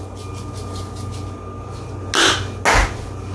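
Three sharp knocks of things being handled, about half a second and then a second apart, the last the loudest, over a faint steady hum.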